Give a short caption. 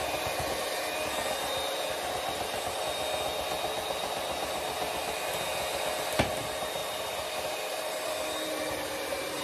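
Electric hand mixer running steadily, its beaters whirring through pound cake batter in a glass bowl.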